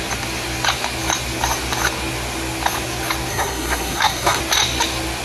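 Light metallic clicks and taps as the black metal tube sections of an EdGI gate-type suppressor are handled and fitted together, a few scattered at first, then a quick cluster of louder clicks a little past the middle. A steady low hum runs underneath.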